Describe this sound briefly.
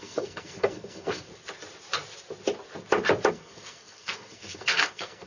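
Irregular rustling, scraping and clicking of a webbing strap and its fittings being pulled and handled inside a light aircraft's fuselage, with several sharper knocks.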